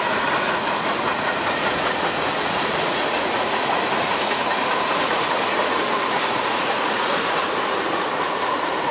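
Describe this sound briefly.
Norfolk Southern freight cars (tank cars and covered hoppers) rolling past over the rails with a steady clatter that fades as the train moves away.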